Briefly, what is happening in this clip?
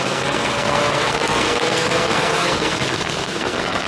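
Ford Focus sport compact race car's four-cylinder engine heard from inside the cockpit, its pitch rising and falling over and over as the throttle is opened and lifted around the oval.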